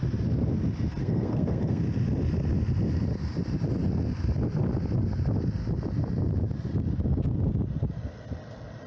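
Wind buffeting the microphone in gusts, over the steady running of a refrigerant recovery machine (a G5 Twin) pulling refrigerant out of the old condenser. The wind noise eases about eight seconds in.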